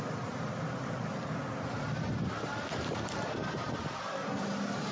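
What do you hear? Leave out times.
Wind buffeting the microphone over a steady, faint, droning hum.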